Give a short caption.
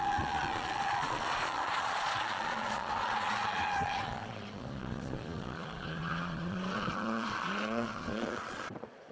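Two drift cars sliding in tandem: engines revving up and down with tyre squeal and skidding noise, and a long steady tyre squeal in the later part.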